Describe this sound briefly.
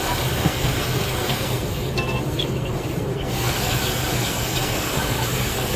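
A brood of Muscovy ducklings peeping: many short, high chirps overlapping constantly.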